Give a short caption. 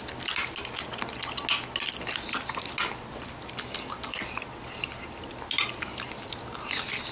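Close-up, wet chewing of soft canned beef ravioli in sauce, eaten off a fork: open-mouthed munching with many short, sharp lip smacks at an irregular pace.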